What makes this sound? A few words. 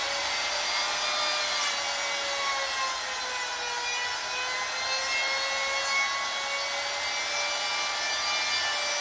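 router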